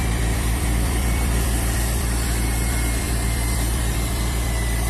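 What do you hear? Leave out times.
Compact tractor's engine running steadily as it drives with a loaded front-end loader bucket of sand.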